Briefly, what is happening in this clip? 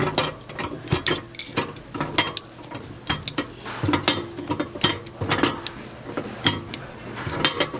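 Irregular metallic clicks and clanks of a steel hook striking and prying cast-iron fish-shaped bungeoppang molds as they are flipped and opened, over a low steady hum.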